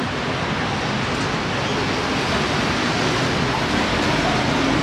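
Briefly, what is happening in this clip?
A steady wash of outdoor noise from distant surf and city traffic, with a faint low hum underneath.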